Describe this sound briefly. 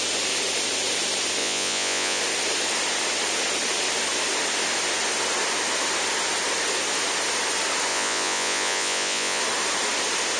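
Zenith STOL CH750 light aircraft in cruise flight: a loud, steady rush of airflow over an externally mounted microphone, with the steady drone of the engine and propeller underneath.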